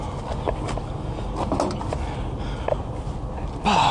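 Three sharp knocks or clicks, about a second apart, over a low steady rumble, then a brief louder burst near the end.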